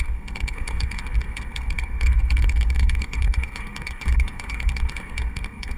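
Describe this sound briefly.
Mountain bike riding down a dirt singletrack: a steady run of rattling clicks as the bike and camera shake over the rough ground, with tyre crunch and a low rumble on the microphone. There are a few harder knocks from bigger bumps.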